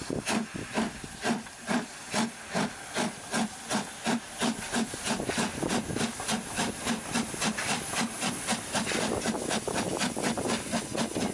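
Harz narrow-gauge 2-10-2 steam tank locomotive (DR class 99.72, 99 7238-1) working hard under way, its exhaust chuffs quickening from about two to three a second. From about nine and a half seconds in, as the engine passes, the chuffs blur into a steadier rush of steam and the rolling coaches.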